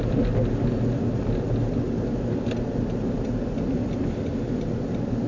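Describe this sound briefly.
Car engine and road rumble heard from inside the cabin while driving.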